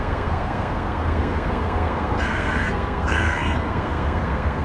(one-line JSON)
{"title": "ITÜ Architechture bldg survey, Roof Terrace", "date": "2010-03-06 23:49:00", "description": "sonic survey of 18 spaces in the Istanbul Technical University Architecture Faculty", "latitude": "41.04", "longitude": "28.99", "altitude": "62", "timezone": "Europe/Tallinn"}